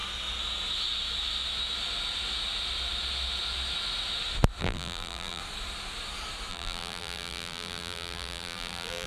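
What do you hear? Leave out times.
JJRC H12W toy quadcopter in flight: its motors and propellers make a steady whirring hiss.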